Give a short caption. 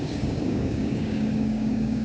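Jet airliner engines running: a steady rumble with a held whining tone through most of it.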